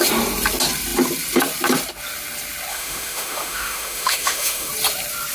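A spatula stirring spice-coated gooseberry pickle in a nonstick frying pan: soft squishing scrapes and clicks, stopping about one and a half seconds in, then a few faint clicks.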